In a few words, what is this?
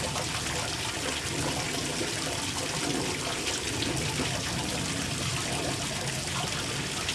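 liquid pouring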